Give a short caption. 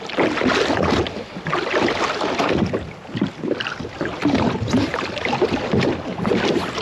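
Water lapping and slapping irregularly against the hull of a drifting jet ski.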